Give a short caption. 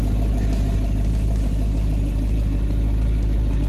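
Loud, steady low rumble of a classic car's engine idling close by.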